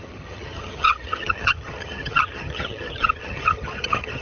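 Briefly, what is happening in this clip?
Wooden bow drill working on a hearth board.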